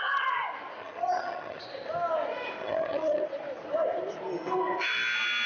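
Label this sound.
buzzer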